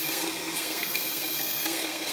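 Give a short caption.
Milling machine spindle running steadily while a 10 mm reamer cuts through a drilled hole in an aluminium block.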